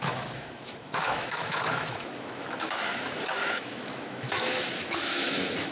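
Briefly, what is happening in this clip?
A stainless-steel food-grinding drum in a kimchi factory.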